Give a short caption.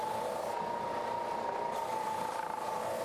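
Oscillating edge belt sander running with a steady whine, its pitch dipping slightly each time a wooden piece is pressed against the sanding belt.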